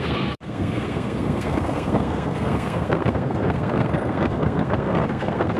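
Wind buffeting the microphone on a moving scooter, over the noise of the ride and surrounding two-wheeler traffic. The sound drops out for a split second near the start.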